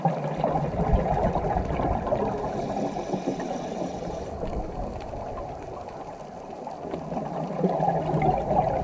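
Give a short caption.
Underwater scuba-diving sound.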